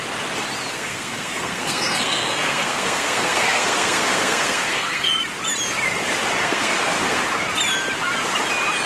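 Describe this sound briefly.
Sea ambience.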